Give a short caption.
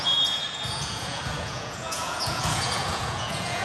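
Indoor volleyball in a large, echoing gym: players' voices calling and shouting across several courts, with sharp smacks of volleyballs being struck and bouncing on the hard court floor, a few of them standing out above the rest.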